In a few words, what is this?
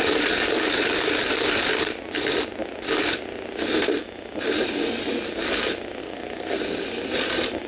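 toy vehicle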